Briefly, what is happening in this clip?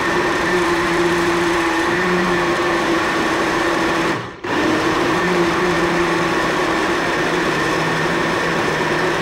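Countertop blender puréeing cooked potato and spinach soup. First come a few clicks and knocks as the jar is set on the base.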